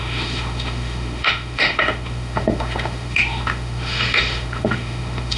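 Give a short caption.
Close-miked eating sounds: chewing and mouth smacks, with a scatter of sharp clicks as fingers pick through mussels and shrimp in a glass dish.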